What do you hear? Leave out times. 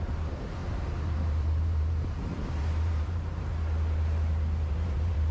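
Sportfishing boat's engine droning steadily while under way, over the hiss of wind and rushing water from the wake.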